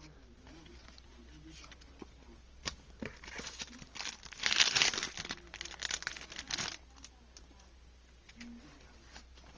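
Crisp crinkling and rustling as Yu-Gi-Oh! trading cards are handled and flipped through. A dense run of rustles comes from about three to seven seconds in, loudest around the middle.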